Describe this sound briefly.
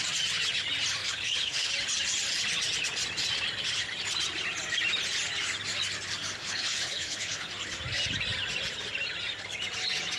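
A roosting colony of egrets and cormorants calling together: a dense, continuous chattering of overlapping high-pitched squawks and squeals with no break.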